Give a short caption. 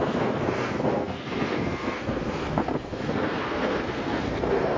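Wind rushing over the microphone of a camera carried downhill by a skier, mixed with the steady scrape of skis on hard-packed snow.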